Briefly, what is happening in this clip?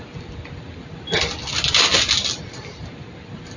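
Plastic piping bag crinkling and rustling in faint, irregular bursts as it is squeezed to pipe spackle.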